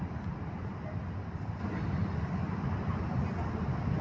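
Steady low outdoor rumble that grows a little louder about two seconds in.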